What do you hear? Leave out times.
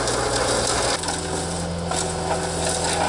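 Skid steer loader engine running steadily, with the hydraulic-driven drum of an EZ-Screen 100 trommel soil screener turning and soil and small stones rattling and crackling through the screen and pattering down onto the pile.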